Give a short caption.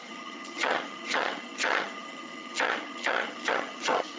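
Chef's knife dicing red bell pepper on a bamboo cutting board, with sharp knocks of the blade on the board.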